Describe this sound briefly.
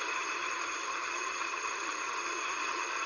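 A hush.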